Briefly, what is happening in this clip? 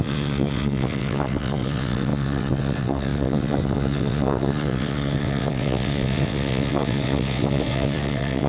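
Tractor's diesel engine running steadily, with a steady low hum throughout, while it pulls a trolley loaded with soil and rubble.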